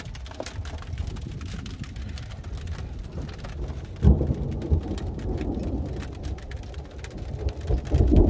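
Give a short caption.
Heavy rain with big drops pattering close by, and thunder rumbling from a desert thunderstorm.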